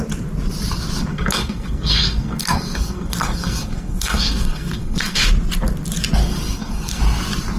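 Close-miked chewing and wet mouth smacks of someone eating soft chocolate gateau, with irregular sharp clicks every half second or so.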